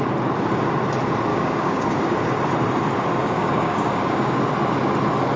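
Steady road noise of a car driving at highway speed, heard from inside the cabin: an even drone of tyres and engine.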